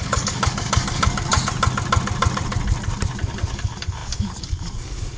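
Hand tractor's engine idling with an even knocking beat, about five knocks a second, growing quieter near the end.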